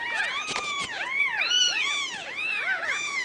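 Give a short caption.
Several newborn Ragdoll kittens mewing, thin high cries that rise and fall in pitch and overlap one after another.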